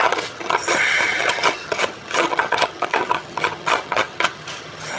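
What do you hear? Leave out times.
Plastic filler cap being screwed onto a brush cutter's fuel tank by hand: a quick run of sharp clicks and scrapes from the threads and fingers.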